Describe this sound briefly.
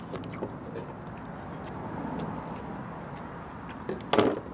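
Close-miked mouth sounds of a person eating lobster: chewing and biting with many small wet clicks and smacks.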